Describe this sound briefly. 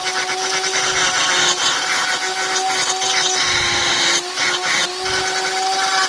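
HILDA Dremel-style rotary tool running at a steady high whine while its bit grinds olive wood. A rasping grind swells and fades as the bit bites into the wood, and the whine sags slightly under load, with occasional low bumps.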